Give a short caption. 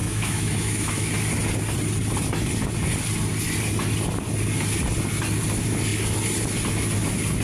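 ZCU-20 diesel-electric locomotive running steadily under power as the train pulls away, with wheels knocking over the rail joints.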